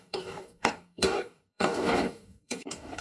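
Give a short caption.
Steel spoon scraping and clinking against a stainless steel saucepan in a quick run of strokes, stirring dry sugar as it starts to melt into caramel.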